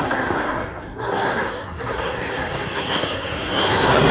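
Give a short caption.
Traxxas Bigfoot RC monster truck with a brushed electric motor, whining as it speeds up and slows down, its tyres crunching over loose gravel. It makes several loud surges as it accelerates and passes, with quieter stretches between.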